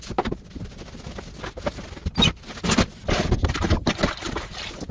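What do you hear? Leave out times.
Irregular knocks, taps and scrapes of a mop being worked over a floor, mixed with footsteps.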